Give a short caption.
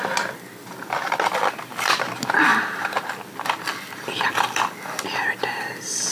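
Die-cast car blister pack being torn open by hand: cardboard backing ripping and the plastic blister crinkling and cracking in irregular sharp snaps.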